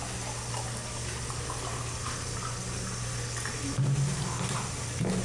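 Blended tomato-and-acerola juice poured from a plastic bottle into a stemmed glass. Near the end come two sharp knocks, a little over a second apart.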